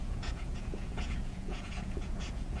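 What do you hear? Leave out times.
Dry-erase marker writing on a whiteboard.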